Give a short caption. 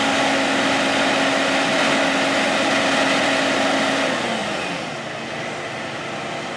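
Tracked John Deere S780 combine running steadily at high speed, a loud even hum with a strong steady tone.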